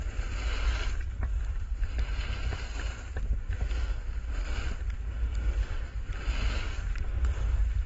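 Snowboard sliding down a groomed slope, its edge scraping and hissing over the snow in swells that come and go every couple of seconds with the turns, over a steady low rumble of wind on the microphone.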